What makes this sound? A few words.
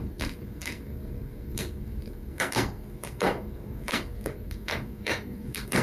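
clicks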